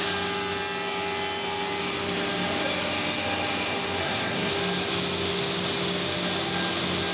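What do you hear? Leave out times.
Sliding table panel saw running with a steady motor hum while its blade cuts through wood board.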